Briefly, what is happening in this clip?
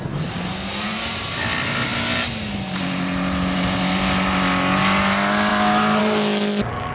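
Rally car engines under hard acceleration as the cars race past, pitch climbing through the revs and dropping at gear shifts.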